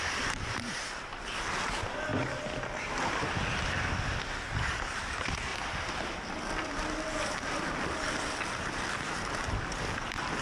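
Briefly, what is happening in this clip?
Wind rushing over a helmet camera's microphone as the wearer skates, mixed with skate blades scraping the ice.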